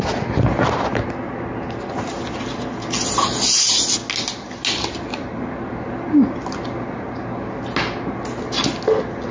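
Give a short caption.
Plastic soda bottle being twisted open.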